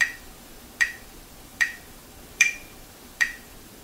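Metronome ticking faintly and steadily, a click a little under every second (about 75 beats a minute).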